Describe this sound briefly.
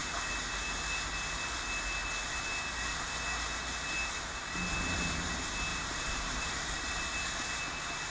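Steady machine-like background hiss with a faint high whine.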